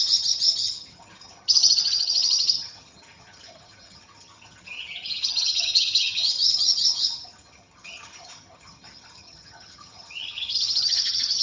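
Caged flamboyan songbird singing harsh, rapid rattling trills in four bursts of one to two and a half seconds each. The longest comes a little after the middle. Several begin with a quick rising sweep.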